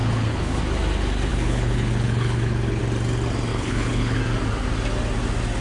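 A minivan's engine running as it drives slowly past close by: a steady low hum with a deep rumble that grows about half a second in.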